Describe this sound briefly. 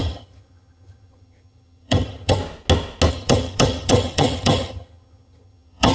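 A hammer drives a 1.5-inch nail down through a corner joint of a wooden beehive roof frame.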